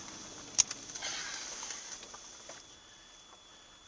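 Dashcam's in-cabin recording of a moving vehicle: steady road and cabin noise, with one sharp click a little under a second in and a faint, thin, steady high tone.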